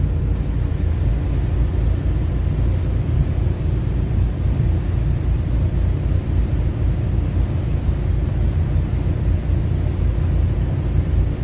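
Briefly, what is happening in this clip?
Tollycraft 44 motor yacht underway at about 18 knots: the steady drone of its engines mixed with the rush of wind and water past the hull, unchanging throughout.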